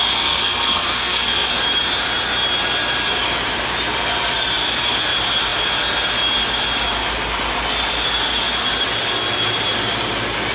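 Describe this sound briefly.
OPP film triangle folding machine running: a steady clatter and hum of motors and turning rollers.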